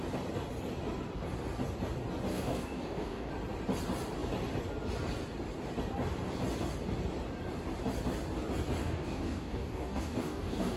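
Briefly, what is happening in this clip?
Freight train's container flatcars rolling past at speed: a loud, steady rumble of wheels on rail with repeated clickety-clack over the rail joints.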